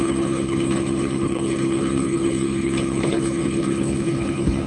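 Portable 12 V battery-powered milking machine's vacuum pump running with a steady hum. Some of its tones drop out near the end.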